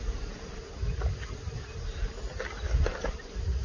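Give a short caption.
Honeybees humming steadily around an open Langstroth hive, with irregular low rumbling on the microphone and a few light clicks.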